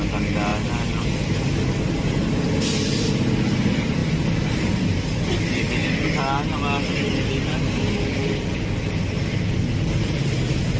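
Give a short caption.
Steady low rumble of idling and creeping road traffic and vehicle engines.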